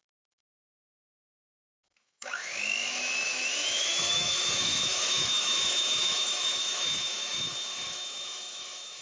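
Electric hand mixer beating liquid cake batter of eggs, oil and milk. It switches on about two and a half seconds in with a whine that rises as the motor spins up, runs steadily, and fades gradually near the end.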